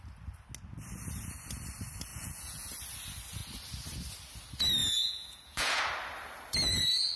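Small whistling rockets going off: a fuse hisses for a few seconds, then two rockets launch one after the other, each giving a short shrill whistle followed about a second later by a loud bang.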